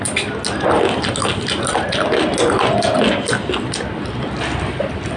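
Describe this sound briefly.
Close-up eating sounds: a person chewing a mouthful of rice and chicken curry, with many short wet mouth clicks and smacks.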